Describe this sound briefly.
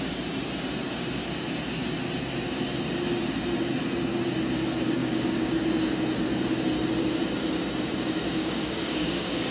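Jet engines of a taxiing Boeing 787-9 Dreamliner running at low taxi power.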